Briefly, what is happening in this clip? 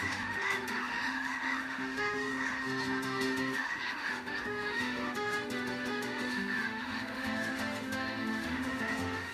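A large flock of snow geese calling in a dense, continuous chorus of honks as they fly in and land on the water.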